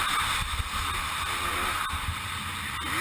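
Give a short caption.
Motocross dirt bike engine running under throttle, its pitch rising and falling as the rider revs it and shifts, heard through a helmet camera.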